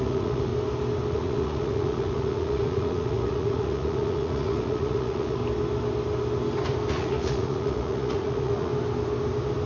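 Steady mechanical hum with a constant pitched tone, like a fan or motor running in a small room, with a few faint clicks about six and a half seconds in.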